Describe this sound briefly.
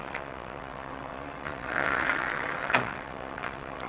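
Roller shutters on a fire rescue truck's rear and side equipment lockers being rolled up.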